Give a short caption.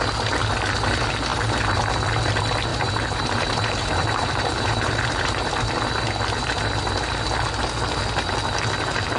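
Pork-belly braised kimchi (kimchi-jjim) bubbling at a steady boil in a pot: a continuous stream of small popping bubbles in the broth, over a steady low hum.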